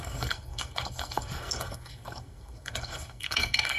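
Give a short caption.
A small dog eating from a plate: faint, irregular chewing and mouth clicks.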